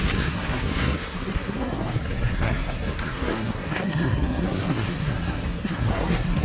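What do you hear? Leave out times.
Skis scraping and carving over groomed snow, with wind rushing over the GoPro's microphone.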